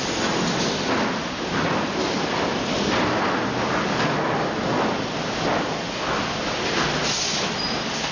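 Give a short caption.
Automatic 12-foot lumber stacker running: a steady machinery din with repeated clattering knocks as boards and stickers are laid onto the stack.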